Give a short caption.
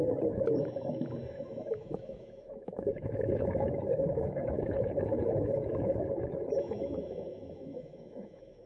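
Underwater breathing on a hookah regulator.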